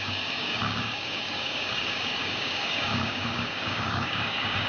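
Steady rush of wind and tyre noise from a road bike rolling on a grooved new concrete road, heard through a bike-mounted GoPro, with uneven low buffeting as the wind catches the microphone.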